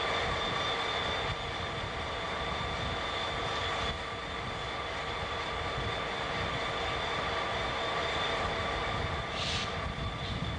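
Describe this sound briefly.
Diesel-electric locomotives idling.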